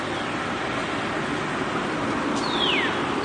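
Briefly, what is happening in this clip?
Steady outdoor background hiss.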